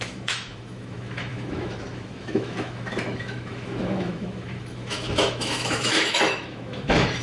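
Kitchen clatter of containers and dishes handled on a countertop: a couple of sharp clicks early on, a cluster of clinks about four and a half to five and a half seconds in and a dull thump near the end, over a steady low hum.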